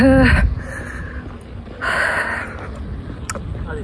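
A woman's voice trails off on a word, then a running woman's breathing: one breathy exhale about two seconds in, over a low rumble.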